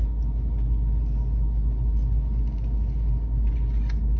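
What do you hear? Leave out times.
Steady low background hum.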